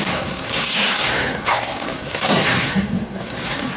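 Wrapping paper tearing and crinkling as a small gift is unwrapped, in a few short rustling bursts.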